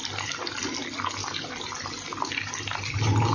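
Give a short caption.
Jengkol (dogfruit) beans deep-frying in hot oil, a steady sizzle with fine crackling.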